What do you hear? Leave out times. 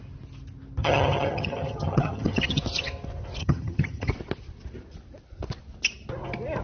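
Basketball dribbled on a hard outdoor court: many sharp, irregular bounces throughout.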